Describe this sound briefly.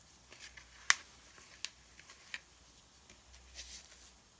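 A plastic mixing bowl being handled and sticky bread dough worked with a wooden spoon: scattered light knocks, clicks and scrapes.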